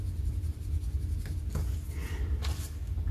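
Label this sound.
colored pencil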